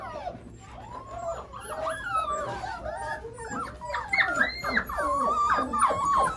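Many Australian Shepherd puppies whining and yipping together, their high, wavering voices overlapping, growing louder from about one and a half seconds in.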